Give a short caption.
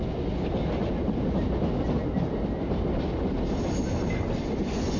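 Chennai MRTS electric suburban train running along the track.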